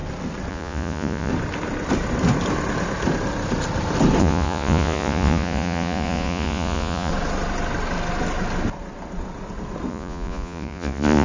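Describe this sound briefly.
Pickup truck with a camper driving slowly over a stony dirt track: engine running, with knocks and crackles from the tyres and body over the rough ground.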